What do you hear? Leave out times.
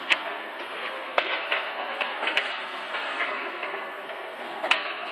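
Ice hockey play heard in an arena: about half a dozen sharp clacks of sticks and puck.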